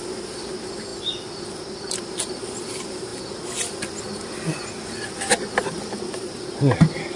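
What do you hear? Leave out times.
Honey bees buzzing steadily around an open hive, with scattered wooden knocks and scrapes as a hive box is handled and set down on the hive body.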